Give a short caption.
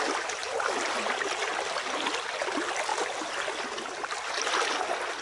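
Shallow stream water splashing and sloshing around legs as people wade through it, irregular splashes over the steady rush of the water.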